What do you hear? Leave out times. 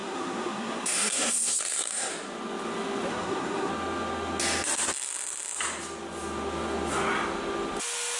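MIG welder laying spot welds on a steel repair panel, each a short burst of crackling hiss.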